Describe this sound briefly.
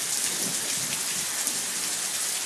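Steady heavy rain hissing on pavement and nearby surfaces, with scattered sharper drop taps.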